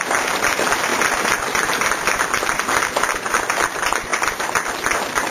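Audience applauding, a dense, steady patter of many hands clapping that eases off slightly toward the end.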